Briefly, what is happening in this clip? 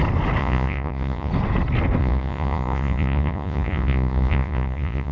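Wind buffeting an action camera's microphone: a steady, loud rumbling noise.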